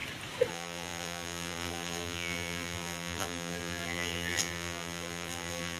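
Outdoor ambience: a steady low background noise with a few short, high chirps and two sharp clicks, the louder click near the end.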